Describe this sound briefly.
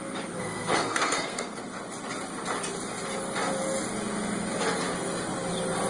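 New Holland L170 skid steer's diesel engine running steadily under load as its grapple fork tears into a fallen tree and a wooden barn frame.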